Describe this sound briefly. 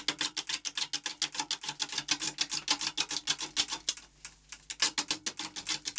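Gouge roughing an off-centre green-wood blank on a wood lathe.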